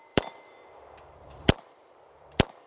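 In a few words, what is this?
pistol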